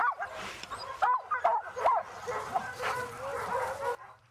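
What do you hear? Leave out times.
Several sled dogs barking and yipping, many short calls overlapping.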